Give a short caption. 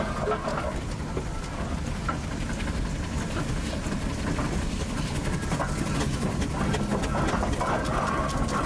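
Tasker steam roller at work: a steady low rumble with scattered light clicks and clanks.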